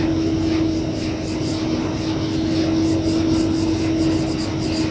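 Soft 4B graphite pencil hatching on drawing paper: faint, repeated scratching strokes as a sphere is shaded. A steady low hum runs underneath.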